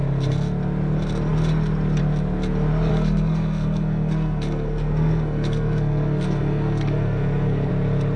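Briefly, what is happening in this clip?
Polaris RZR side-by-side's engine running as it drives over sandy dirt trails, its note rising and falling with the throttle.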